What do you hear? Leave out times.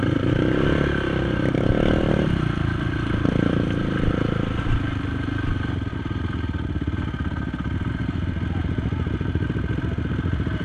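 Honda TRX450 ATV's single-cylinder four-stroke engine running and revving as the quad is ridden over a dirt trail.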